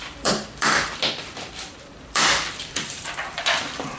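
A hammerstone strikes a small flint core held on a stone anvil in bipolar knapping. About six sharp stone-on-stone cracks are heard, with the two hardest blows coming just under a second in and a little past two seconds. The blows split the core, which shatters into flakes.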